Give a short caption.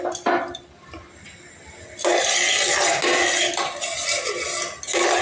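Metal spoon stirring and scraping around a stainless steel pot of milk being boiled down and thickened, with small clinks against the pot. It comes in three spells.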